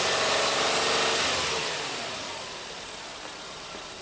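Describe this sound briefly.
Subaru Impreza S-GT's 2.0-litre turbocharged flat-four boxer engine idling.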